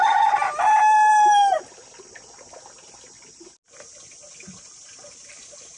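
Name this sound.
rooster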